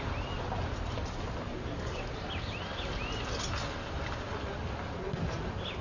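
Small birds chirping over a steady low rumble of outdoor ambience, and a single sharp thud about five seconds in, the loudest sound: a rugby ball being kicked as play restarts.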